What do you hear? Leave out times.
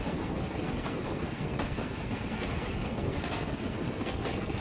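Broad-gauge passenger train running at speed, heard from an open coach window: a steady rumble of wheels on the rails, with scattered sharp clicks as the wheels pass over rail joints.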